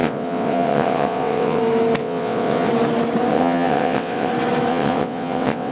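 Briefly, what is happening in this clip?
Honda S2000 four-cylinder engine pulling hard at autobahn speed.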